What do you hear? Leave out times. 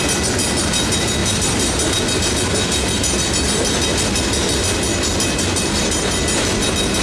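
Freight cars of a manifest train rolling steadily over the crossing, wheels clattering on the rail joints. A Griswold mechanical crossing bell rings throughout.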